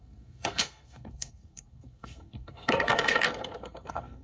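Small plastic and metal parts of a universal flip-key shell and key blade being handled and set down on a desk: a couple of sharp clicks in the first second and a half, then a quick rattle of small clicks about three seconds in.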